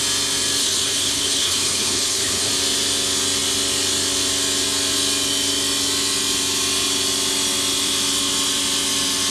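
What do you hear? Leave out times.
Bridge saw's water-cooled blade cutting a stone slab, a steady, loud hiss over the hum of the saw motor.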